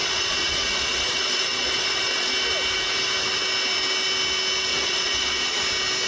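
Electric air pump running steadily as it inflates an air mattress, a constant whine over a motor hum, switched off suddenly near the end.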